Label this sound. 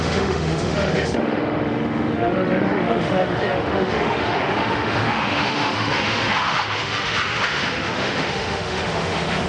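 propeller aircraft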